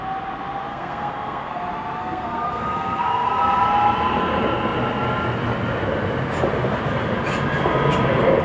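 Bombardier Talent 2 (DB class 442) electric multiple unit accelerating past, its traction drive whining in a rising pitch as it speeds up. A few sharp wheel clicks come as it passes closest. The sound cuts off suddenly near the end.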